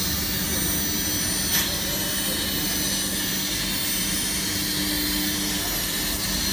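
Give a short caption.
CNC fiber laser cutting machine cutting thick steel plate: a steady hiss from the cut.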